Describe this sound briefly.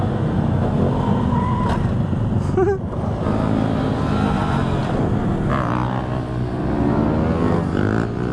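Several small motorcycles, mainly Honda Grom 125 cc single-cylinder bikes, riding together with their engines revving up and down in overlapping rising and falling pitches. A steady low rumble of wind noise runs underneath.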